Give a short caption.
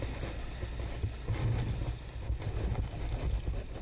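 Wind rumbling on the microphone and sea water washing over rocks, with a spinning reel being wound in during two stretches and a few sharp knocks.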